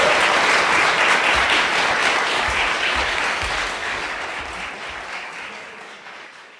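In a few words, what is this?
applause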